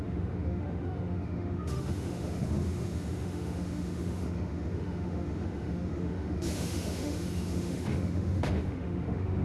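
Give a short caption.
Cummins C 220-20 inline-six diesel of a BMC Belde 220-CB bus, heard on board, running steadily.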